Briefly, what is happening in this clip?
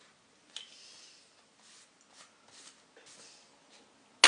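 Snap-off utility knife blade scraping the paper of an old book page, a few short scratchy scrapes and paper rustles.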